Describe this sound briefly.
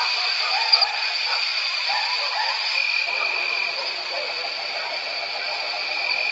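Steady high-pitched night animal calls with scattered fainter calls.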